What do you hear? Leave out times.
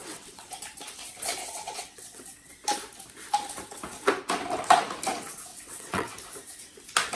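Baby bottle being washed and handled, giving irregular clinks, knocks and rubbing sounds, mixed with scattered short squeaks from a baby monkey.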